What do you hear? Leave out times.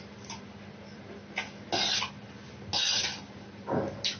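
Metal spoon scraping and scooping fried rice on a stainless steel plate: a string of short scrapes and clinks with pauses between them.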